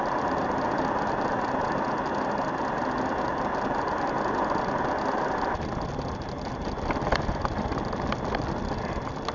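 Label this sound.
car interior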